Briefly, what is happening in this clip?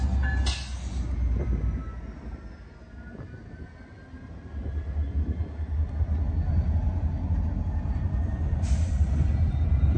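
Union Pacific diesel freight locomotive sounding its multi-chime air horn: a blast, a brief toot.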